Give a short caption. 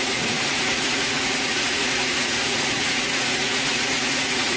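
Sawmill band resaw running free with no timber in the cut: a steady machine hum with a strong hiss, unchanging throughout.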